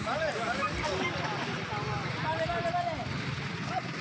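Indistinct talk of several people at once, over a steady low rumble.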